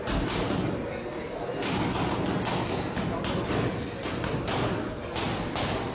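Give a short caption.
Boxing gloves striking focus mitts in quick combinations.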